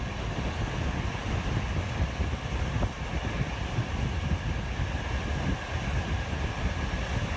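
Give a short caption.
Locomotive-hauled passenger train running along the line, heard from an open carriage window. A loud, steady rumble with a buffeting low roar and a thin, steady high whine on top.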